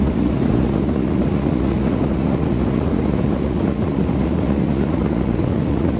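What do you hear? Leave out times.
Boeing 737-800 jet engines heard from inside the cabin.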